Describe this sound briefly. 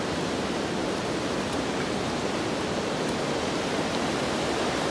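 Steady rushing of a glacial mountain river running full after rain.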